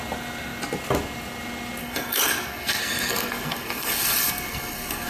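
A few soft clicks and taps of a plastic measuring spoon and a cream carton being handled, the sharpest about two seconds in, over a faint steady hum.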